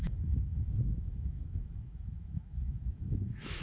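Wind buffeting the camera microphone as a steady low rumble. Near the end comes a short breathy exhale as the runner starts to laugh.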